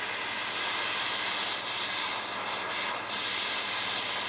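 Handheld gas torch burning with a steady hiss as its blue flame heats a stripped screw head to loosen the threads.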